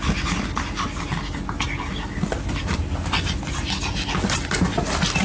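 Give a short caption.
Pug puppies panting while they play-wrestle, with irregular scratching and light knocks from their paws against a suitcase.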